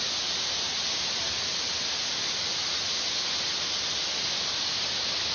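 Waterfall: falling water rushing in a steady, unbroken noise.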